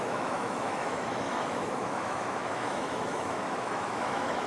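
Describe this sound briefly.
AC TIG welding arc on aluminum.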